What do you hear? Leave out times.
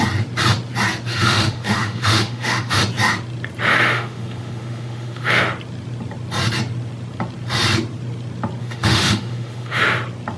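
A round file rasping back and forth in a groove on the top rail of a Zoraki HP-01 air pistol.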